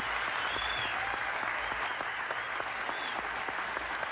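Large crowd applauding steadily, a dense patter of many hands clapping, easing slightly near the end.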